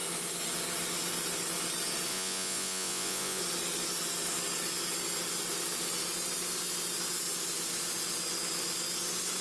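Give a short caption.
Wood-Mizer LT35 portable band sawmill running steadily while sawing a white oak cant.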